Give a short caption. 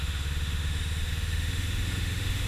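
Suzuki GS500E's air-cooled parallel-twin engine running under way.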